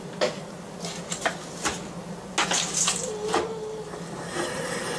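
Irregular sharp clicks and knocks of pistachios being shelled over a container, with a brief scrape of a saucepan shifted on the gas stove's grate a little past halfway.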